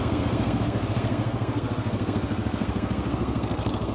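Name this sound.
tractor engine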